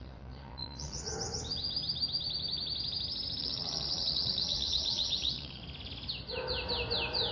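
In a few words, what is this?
songbird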